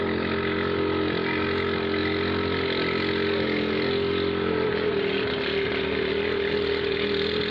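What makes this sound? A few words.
boat engine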